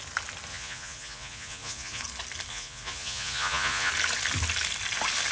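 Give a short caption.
Whole scored fish shallow-frying in hot oil in a nonstick pan.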